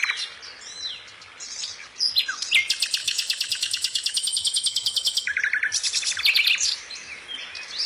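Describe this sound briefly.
A small bird singing: repeated bursts of rapid high chirps and trills, separated by short pauses.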